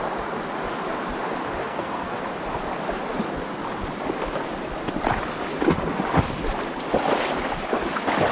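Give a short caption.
Shallow river water rushing over a riffle.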